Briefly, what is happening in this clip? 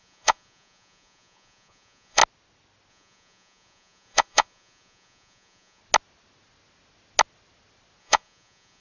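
Computer mouse clicks: about a dozen single clicks at uneven intervals.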